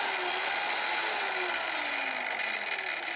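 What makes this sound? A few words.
circular saw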